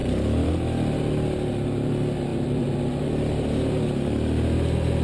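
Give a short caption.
Engine of a small off-road vehicle running under load along a rough dirt trail, its pitch rising and falling with the throttle.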